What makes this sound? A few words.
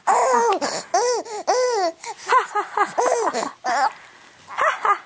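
baby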